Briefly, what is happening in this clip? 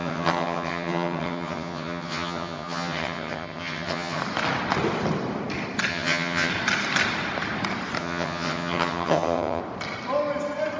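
Hockey drill on ice: pucks shot off sticks, blades knocking on the ice and pucks striking goalie pads, with skates scraping, as many sharp knocks and clacks scattered irregularly over a steady rink din.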